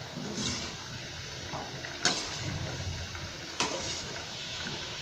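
Moong dal kachoris deep-frying in oil on a low flame, a faint steady sizzle, with a steel slotted spoon clinking sharply against the steel kadai twice, a little after two seconds in and near four seconds.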